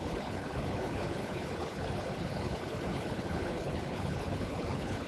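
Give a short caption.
Steady city traffic rumble echoing along a narrow alley.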